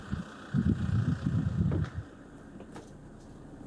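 Ford Transit minibus idling at close range, with irregular low thumps and knocks in the first half and a few sharp clicks later as someone climbs aboard through the side door.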